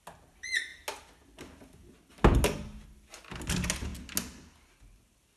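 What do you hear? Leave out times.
Interior panel door being opened and shut.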